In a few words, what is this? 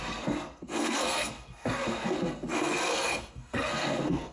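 hand plane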